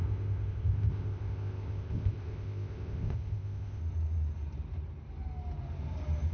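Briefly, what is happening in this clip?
Hillman Super Minx four-cylinder engine and road noise heard from inside the moving car with the windows down.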